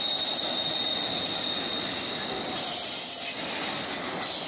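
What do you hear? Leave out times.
Autorack freight cars rolling past on steel rails in a steady rumble, with a thin, high-pitched wheel squeal that comes and goes several times.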